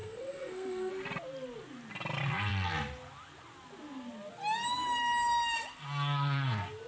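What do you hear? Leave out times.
Whale-like calls.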